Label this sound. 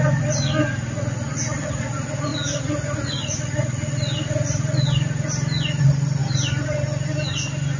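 insect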